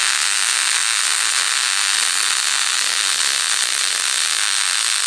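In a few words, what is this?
welding arc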